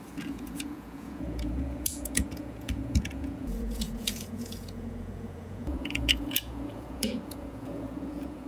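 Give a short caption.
Plastic Lego Technic bricks and pins clicking and snapping together as they are pressed into place by hand, in several short clusters of sharp clicks.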